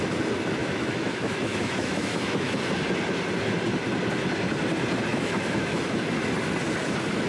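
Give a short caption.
A freight train of open-top wagons rolls past close by: a steady rumble of wheels with clickety-clack over the rail joints.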